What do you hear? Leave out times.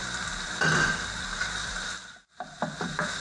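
Meat, onion and spices sizzling in oil in a pot while being stirred with a spoon.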